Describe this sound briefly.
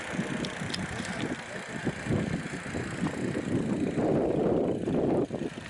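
Wind buffeting the microphone of a rider moving along on a bicycle, a loud, gusty rumble that rises and falls throughout.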